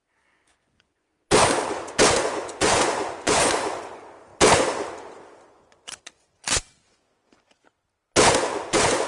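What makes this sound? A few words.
shotgun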